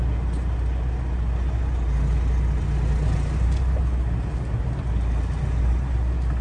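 Freightliner Classic XL semi-truck's diesel engine running with a steady low drone, heard inside the cab as the truck creeps through a tight turn.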